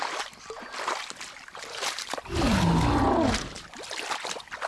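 Water sloshing, splashing and dripping as a figure is moved through shallow water. About two and a half seconds in comes one deep bellowing animal call, about a second long and dropping in pitch, dubbed in as the voice of the dicynodont Ischigualastia.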